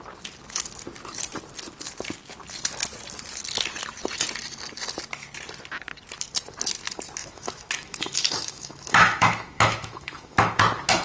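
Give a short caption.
Hard-boiled eggshells being cracked and peeled off by hand: a run of small crackles and crinkles.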